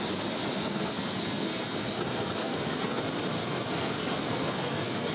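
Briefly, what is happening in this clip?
Belt conveyor running steadily, dropping cut seed potato pieces onto a pile in a truck box.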